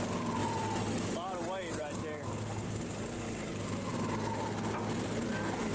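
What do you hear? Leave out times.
The lowboy trailer's onboard engine runs steadily.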